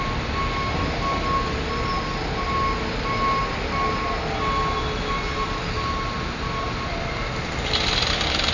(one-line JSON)
{"title": "鼓山區山下里, Kaohsiung City - Construction noise", "date": "2014-05-16 09:58:00", "description": "Birdsong, Construction noise, Mower, Traffic Sound", "latitude": "22.63", "longitude": "120.28", "altitude": "9", "timezone": "Asia/Taipei"}